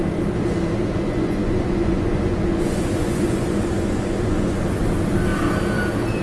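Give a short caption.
MBTA Orange Line subway train pulling out of the station.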